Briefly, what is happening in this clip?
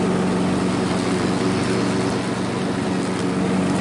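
Riding lawn tractor's engine running at a steady speed while mowing grass.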